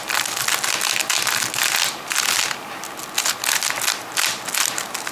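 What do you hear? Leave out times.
5x5 speedcube's plastic layers clicking and clattering as they are turned in fast runs of moves with brief pauses between them, during the final 3x3 stage of the solve.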